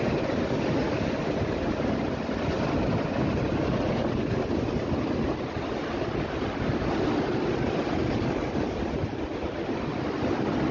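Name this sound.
sea waves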